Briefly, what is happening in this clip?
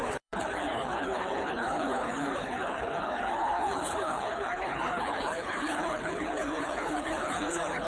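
A large crowd of many voices talking and calling out at once, a dense, steady babble with no single speaker standing out.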